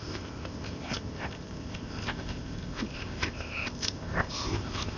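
Close-up eating sounds: someone chewing a spoonful of mashed potato and fried chicken, with irregular wet lip smacks and mouth clicks.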